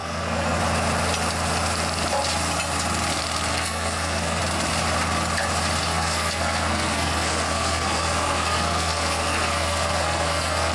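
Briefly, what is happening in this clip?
Tractor engine running steadily under load, driving a Seppi mulcher as it shreds scrub and small trees, a dense, continuous machine noise with a strong low hum.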